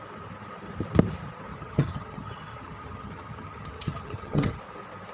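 Craft paper and sellotape being handled and pressed together: about four short clicks and rustles over a steady background hum with a faint whine.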